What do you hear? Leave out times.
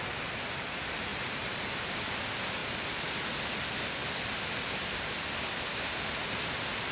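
Ulaan Tsutgalan waterfall, about 24 m high, pouring into its plunge pool: a steady rush of falling water.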